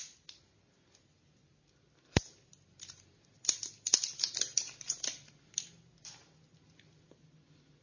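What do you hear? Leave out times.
Small clicks and taps of AAA batteries being handled and pushed into a flashlight's battery holder.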